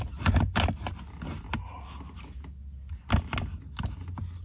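Kydex holster knocking and clicking against a plastic under-dash holster mount as it is worked onto the clip. There are two sharp clicks about half a second in and another about three seconds in, over a low steady hum.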